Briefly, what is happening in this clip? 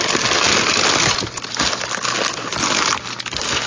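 Clear plastic parts bags of a plastic model car kit crinkling and rustling as they are handled and lifted out of the cardboard kit box, with brief lulls between handfuls.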